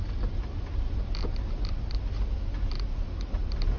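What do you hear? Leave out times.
Low steady rumble of a car driving, as picked up by a dashboard camera.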